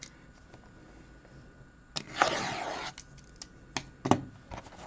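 Plastic shrink-wrap on a sealed trading-card box being scratched and torn open: a short rasping rustle about two seconds in, followed by a few sharp clicks as the box is handled.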